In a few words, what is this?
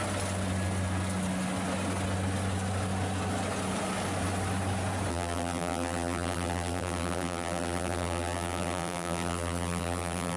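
combine harvester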